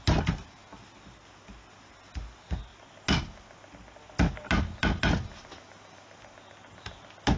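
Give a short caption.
A soft-faced mallet striking a brass drift held against a motorcycle centre stand's pivot, about ten sharp knocks in irregular groups.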